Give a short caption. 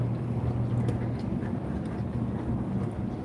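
Footsteps on a concrete sidewalk, faint and irregular, over a steady low hum.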